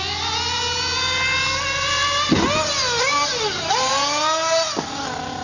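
Kyosho Inferno RC buggy's small two-stroke engine revving hard, its note climbing steadily for about three seconds. The revs then swing up and down while the car is airborne, and drop abruptly to a lower steady note near the end.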